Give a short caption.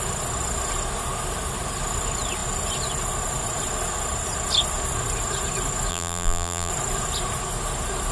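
A steady chorus of insects stridulating: a high, fast, evenly pulsing trill.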